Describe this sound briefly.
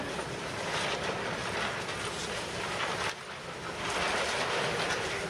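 Demolition excavator breaking reinforced concrete and rebar, with the machine running throughout and scattered sharp knocks.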